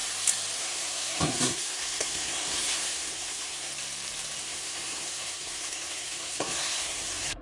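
Freshly drained pasta hissing and sizzling in a hot saucepan as it is stirred with a wooden spoon, with a couple of knocks against the pot. The hiss cuts off abruptly near the end.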